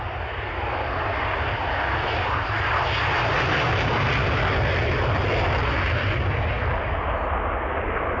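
Saab J35 Draken's afterburning turbojet at full takeoff power: loud, crackling jet noise that builds as the fighter speeds down the runway, is at its loudest as it passes about three and a half to six and a half seconds in, then eases slightly as it climbs away.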